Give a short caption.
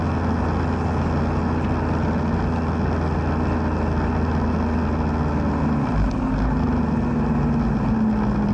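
Motorcycle engine running at road speed under a steady rush of wind and road noise on the bike-mounted microphone.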